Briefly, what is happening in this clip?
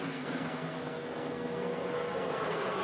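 GT and touring race cars passing one after another at full throttle, about seven in all, each engine note dropping sharply in pitch as the car goes by.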